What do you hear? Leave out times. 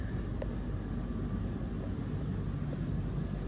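Steady low rumble and hum inside a metro train carriage.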